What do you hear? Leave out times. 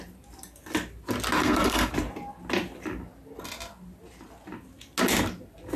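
Plastic casing halves of a kitchen weighing scale handled on a wooden workbench: irregular clicks and knocks, with a few stretches of scraping and rubbing.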